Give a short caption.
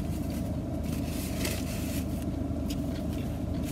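Steady low hum of a car's air conditioning running, with soft scattered rustles and clicks from chewing food and handling a paper napkin.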